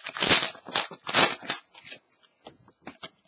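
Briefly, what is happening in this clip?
A few light taps as trading cards are laid on a table.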